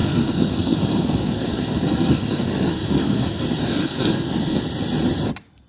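GrillBlazer Grill Gun propane torch running with a steady jet-like rush, blasting flame into the charcoal in a kamado firebox to light it. It cuts off suddenly near the end.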